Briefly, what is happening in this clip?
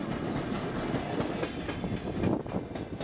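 Passenger coaches of a Russian Railways train rolling past, the wheels clattering over the rail joints in a steady clickety-clack.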